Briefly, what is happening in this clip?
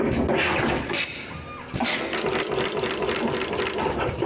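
Automatic multi-core sheathed cable stripping and crimping machine cycling: repeated sharp clacks of its mechanism mixed with short hissing bursts.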